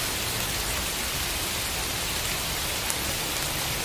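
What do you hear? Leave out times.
Heavy rain pouring steadily, a dense, even hiss that does not let up.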